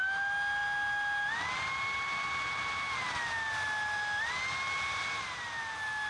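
Shark IZ201UK cordless vacuum's motor spinning up to a steady whine. It steps up in pitch twice as the max-power boost trigger is pulled, easing back to normal power after each, then winds down as it is switched off near the end.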